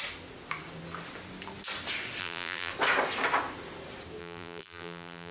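Newspaper pages being handled and turned: three sharp crackles of the paper and a longer rustle in the middle.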